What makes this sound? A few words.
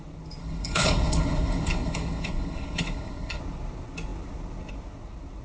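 model holder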